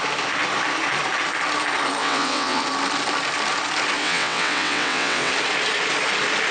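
Motorised Lego trains running on plastic track: a steady rattle and clatter of small plastic wheels over the rails with a faint motor whir, growing a little louder toward the end.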